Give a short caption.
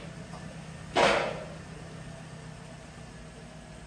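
Chevy Silverado pickup's engine idling as the truck backs slowly away, growing fainter.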